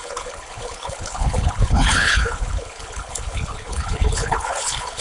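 Shallow stream trickling over stones, with water splashing as a man scoops it over his head and body; the splashing is loudest about one and a half seconds in.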